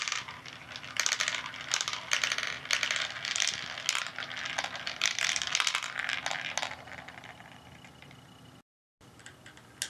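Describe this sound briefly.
Marbles clattering and rolling down a plastic marble run, a rapid rattle of clicks in three long bursts with quieter gaps between.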